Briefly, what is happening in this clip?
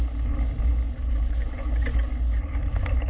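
Heavy wind buffeting on the microphone of a mountain bike moving fast down a dirt road, with the tyres rolling over gravel and scattered short clicks and rattles from the bike.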